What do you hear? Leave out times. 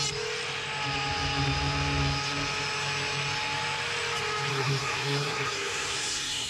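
Handheld angle grinder with a cutting disc spinning up and cutting back a cow's overgrown inner hoof claw.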